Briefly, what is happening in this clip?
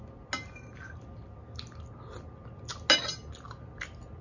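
Cutlery clinking and scraping on a plate while eating, in scattered sharp clicks.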